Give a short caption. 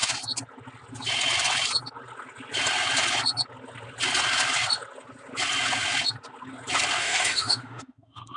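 Metal lathe turning a steel adapter.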